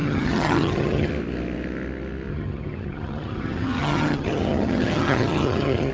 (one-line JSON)
{"title": "Jacksons Ln, Scarborough, UK - olivers mount road racing 2021 ...", "date": "2021-05-22 12:25:00", "description": "bob smith spring cup ... twins group B qualifying ... luhd pm-01 mics to zoom h5 ...", "latitude": "54.27", "longitude": "-0.41", "altitude": "144", "timezone": "Europe/London"}